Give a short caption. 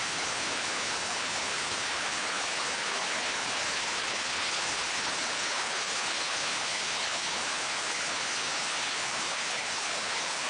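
Heavy rain pouring down steadily in a thunderstorm, an even rushing hiss.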